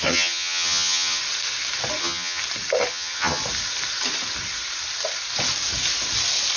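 Spiralized zucchini sizzling in butter in a stainless steel skillet as it warms, with a steady frying hiss. A utensil stirring and tossing it scrapes and clicks against the pan now and then.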